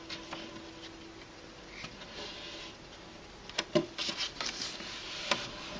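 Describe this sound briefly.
Hands handling small pieces of a miniature dollhouse room: a small wooden door and floor and wall parts tapped, set down and slid into place, making scattered light knocks, clicks and rubbing.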